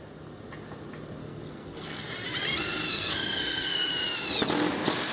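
Cordless drill/driver driving a roofing screw through a steel roof panel: the motor whine starts about two seconds in and steps in pitch as the screw goes in. Near the end it ends in a short rough rattle as the screw seats.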